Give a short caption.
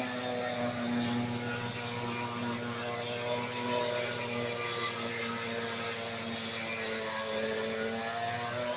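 Maschio Gaspardo Scorpion forage chopper running in Napier grass: a loud, steady machine drone of the driving engine and spinning chopper, its pitch wavering slightly.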